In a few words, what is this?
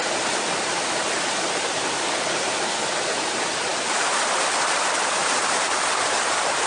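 stream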